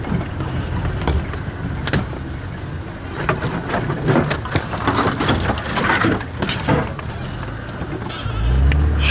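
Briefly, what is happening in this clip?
Open safari vehicle crawling off-road through thick dry bush: a low engine hum under frequent short cracks, snaps and knocks from branches and bodywork.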